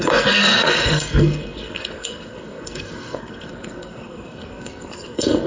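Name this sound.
slurping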